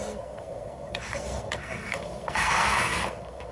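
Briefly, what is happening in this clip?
Small electric motors and gearboxes of a toy RC wheel loader whirring in about six short bursts as it drives and works its bucket in sand, with rubbing and scraping.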